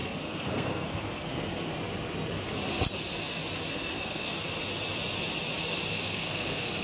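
Rawhide stick forming machine running with a steady mechanical whir and hiss, and a sharp clack twice, about three seconds apart, as it cycles.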